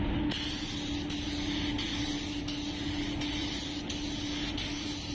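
Gravity-feed spray gun hissing as it sprays pearl white paint, starting about half a second in and cutting off near the end. Underneath is the steady hum of the running paint booth.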